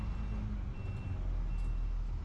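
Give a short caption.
A truck engine running steadily at low speed.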